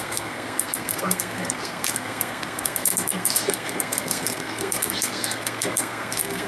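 Small cosmetic packaging being handled and opened by hand: irregular light clicks, taps and crinkles, busiest in the second half.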